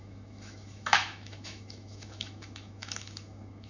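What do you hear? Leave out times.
Paperboard packaging and plastic being handled: irregular rustling, crinkling and small taps as a thin cardboard box and its inserts are opened and the contents pulled out, over a steady low hum.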